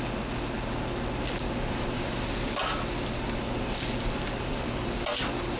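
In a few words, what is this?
tongs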